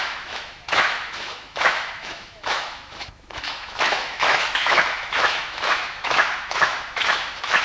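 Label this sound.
clapping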